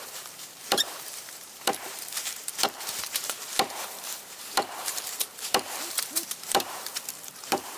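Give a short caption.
A Swamp Rat Chopweiler, a large chopping knife, striking into a fallen log.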